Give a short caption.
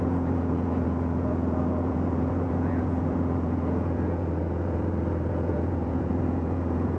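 Light aircraft's engine and propeller droning steadily, heard inside the cabin.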